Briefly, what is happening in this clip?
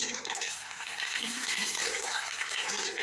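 Mustard seeds and fresh curry leaves crackling and sizzling in hot oil in a cast-iron kadai, with many small sharp pops.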